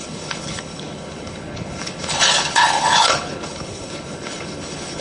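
Aluminium foil crinkling and crackling as a food wrap is torn open by hand, with a louder burst of crackling about halfway through.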